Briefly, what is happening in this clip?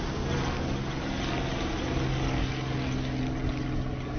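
A steady, motor-like drone with a low hum held on one pitch throughout, over a rushing noise.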